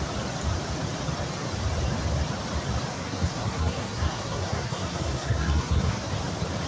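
Muddy river in flood, the fast, high water rushing past bridge piers in a steady roar with an uneven low rumble underneath.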